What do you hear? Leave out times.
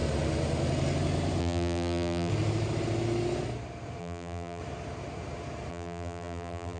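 2014 Cummins 2500 kW diesel generator set starting up: the engine catches almost at once and rises quickly to a loud, heavy run.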